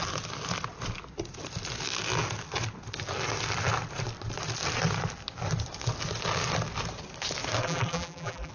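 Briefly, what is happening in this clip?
Fingers pressing and squishing a crunchy slime packed with foam beads and chunks, giving a dense, continuous run of small crackles and crunches.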